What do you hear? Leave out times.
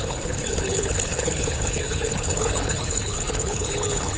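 Insects trilling in one steady, high, unbroken tone, over a low even background hiss.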